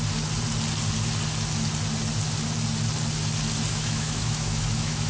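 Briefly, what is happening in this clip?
Chicken and vegetables stir-frying in oil in a non-stick pan on full heat: a steady sizzling hiss.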